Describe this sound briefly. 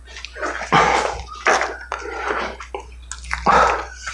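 Irregular handling noises as a small device on a board base is picked up and turned over: scrapes and rustles with a few knocks.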